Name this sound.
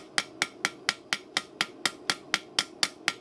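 hammer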